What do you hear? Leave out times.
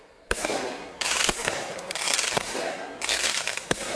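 A 16-shot 200-gram Winda Fireworks 'Strong Man' cake firing in sequence.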